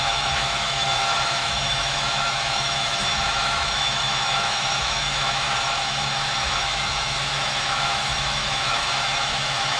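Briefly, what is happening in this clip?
The Can-Am Outlander 1000 XT's electric winch motor running steadily, reeling in its cable to lift the front of the ATV from a roof beam: an even whine over a low hum.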